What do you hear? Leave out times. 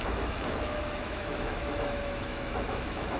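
Seoul Metro 2000-series electric subway train running, heard from inside the carriage.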